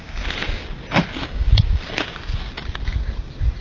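Rustling and light footsteps in dry straw stubble as shot pigeons lying on it are handled and picked up, with a few sharp clicks around the middle.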